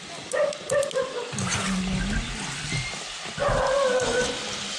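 Ghughuti frying in oil in an iron kadhai over a wood fire: a faint steady sizzle with several sharp clicks of the metal strainer. A few short animal calls stand out, one about a second in and a louder one near four seconds in.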